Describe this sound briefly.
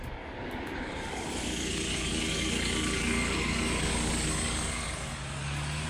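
Wind rushing over an action camera's microphone and tyre noise while riding a mountain bike beside traffic, with passing vehicle engines.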